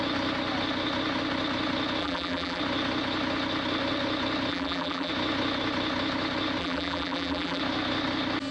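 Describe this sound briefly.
An engine running steadily.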